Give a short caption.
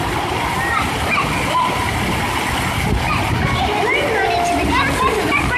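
Plaza fountain jets splashing steadily, with voices and some children's chatter over the water.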